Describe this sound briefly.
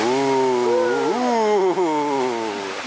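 Large fountain's water jets splashing into the pool, a steady rushing spray.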